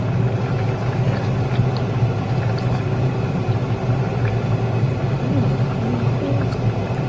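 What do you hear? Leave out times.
Large pot of soup boiling on a stovetop, with a steady low hum.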